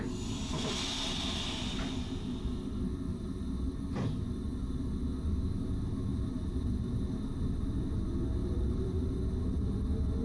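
Inside the cab of an NS SGMm Sprinter electric multiple unit pulling away: a hiss of air about a second in and a sharp click about four seconds in, over a steady low rumble. Over the last few seconds a whine rises slowly in pitch as the train gathers speed.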